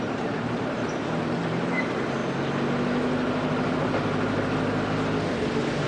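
Car engine running with road noise inside the cabin of a moving car. A steady low engine hum sets in about a second in.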